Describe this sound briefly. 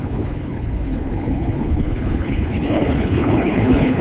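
DB Intercity 2 double-deck train rolling past along the platform.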